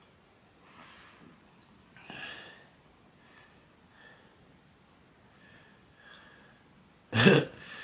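Mouth and breath sounds of a man eating spicy noodles: short, quiet breaths and mouth noises, one louder about two and a half seconds in, then a loud, sudden burst of breath about seven and a half seconds in.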